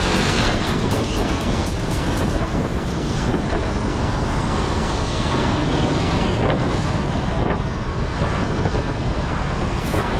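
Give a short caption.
Steady wind rumble on the microphone of a camera carried on a moving bicycle, mixed with road and traffic noise.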